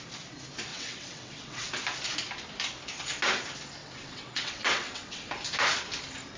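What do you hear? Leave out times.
Handling noise from unpacking bike parts and packaging: a scattered series of sharp knocks and clicks, about eight in all, over a faint steady hum.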